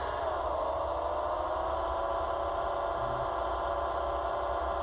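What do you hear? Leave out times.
Electric hydraulic pump of an RC model tractor's forestry crane running with a steady whine while the crane is worked.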